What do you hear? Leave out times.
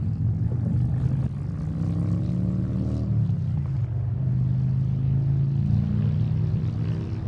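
Federal Sign & Signal Model 7 electromechanical siren, installed 1954, winding down slowly after a full alert: a low, wavering drone.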